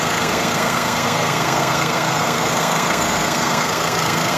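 A small engine running steadily: a constant hum that holds the same pitch throughout.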